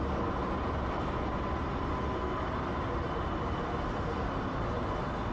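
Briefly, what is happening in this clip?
Continuous rush of distant busy motorway traffic, a steady, even wash of tyre and engine noise with a faint steady whine over it.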